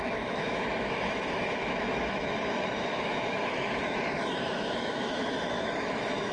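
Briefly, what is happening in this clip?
Gas torch burning with a steady roar as its flame heats a crucible of molten sterling silver.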